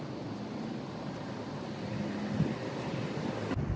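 Steady, fairly low background noise of road traffic, with no distinct strokes or knocks.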